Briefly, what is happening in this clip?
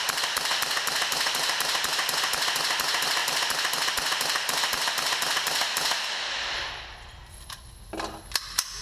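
Ruger 10/22 .22 LR semi-automatic rifle fired as fast as the trigger allows, emptying a 25-round magazine.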